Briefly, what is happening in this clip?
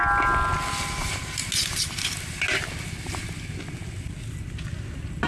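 Metal tongs clanking against a metal wok while a slab of pork belly is lifted out.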